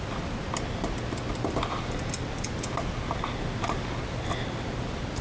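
Light, scattered clicks and ticks of a small metal slot car pickup shoe being bent and handled in the fingers, adjusted so it rides flat on the rail instead of on its heel. The sharpest clicks come about one and a half, two and a half and three and a half seconds in.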